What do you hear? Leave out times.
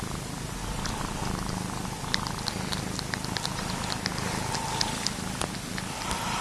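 Kitten purring steadily, close up, while suckling on a person's earlobe, with small wet clicks from its mouth scattered throughout.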